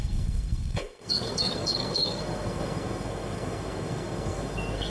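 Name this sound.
birds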